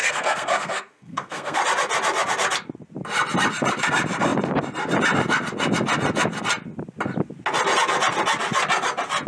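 Hand file rasping back and forth on the cut edge of a square hole in a steel shipping-container roof, deburring the sheet metal so the edge is not sharp. The scraping comes in long runs of strokes, broken by brief pauses about one, three and seven seconds in.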